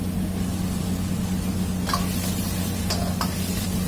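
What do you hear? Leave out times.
Metal ladle stirring and tossing sauced chicken momos in an iron wok over a gas burner: sizzling, with clusters of sharp clanks and scrapes of the ladle against the wok, several times through. A steady low hum runs beneath.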